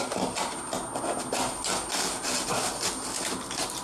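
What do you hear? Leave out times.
Cardboard parcel being opened by hand: irregular scraping, crackling and rustling of cardboard, with a few sharper clicks.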